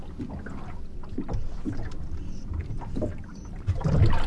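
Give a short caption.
Small boat drifting on calm water: water sloshing at the hull, with scattered knocks and splashes as a man works over the side.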